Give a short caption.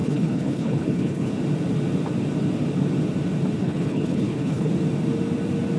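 Airliner cabin noise during the approach: the steady roar of the engines and rushing air, with a droning tone riding on top, unchanging throughout.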